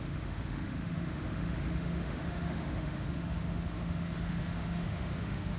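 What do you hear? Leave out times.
Steady low mechanical hum of an engine running, unchanging throughout.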